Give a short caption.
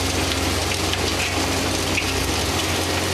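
Backers star screen running steadily: the drone of its Perkins diesel engine and screening deck, with a constant hiss of screened compost pouring off the conveyors onto the piles.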